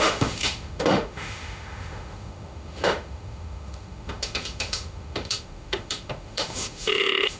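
A few faint scattered clicks and taps, then near the end a telephone ringing tone in short bursts as an outgoing call rings through.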